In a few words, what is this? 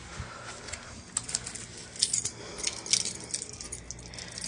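keys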